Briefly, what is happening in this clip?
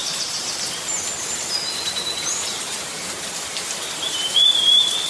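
Steady rain hiss with songbirds singing over it.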